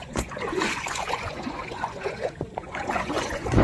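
People wading on foot through shallow floodwater, their steps making irregular splashes, with a louder splash near the end.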